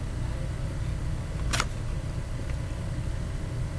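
Tarot cards being handled and laid out on a table, with one sharp card snap a little under two seconds in, over a steady low background rumble.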